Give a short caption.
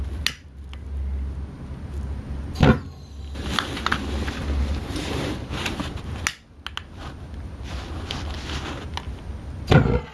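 A homemade tin-can valveless pulsejet being lit with a click lighter: a series of sharp clicks and small pops as the gas in the combustion chamber tries to catch.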